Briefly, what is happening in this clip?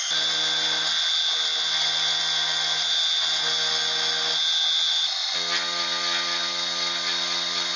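Light taps and clicks as the part and aluminium angle block are seated in the mill vise.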